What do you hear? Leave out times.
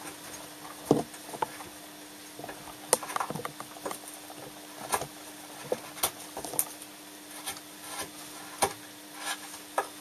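Hand carving of wood with a small cutting tool: faint, irregular clicks and scrapes as the blade cuts and the shavings shift, over a steady faint hum.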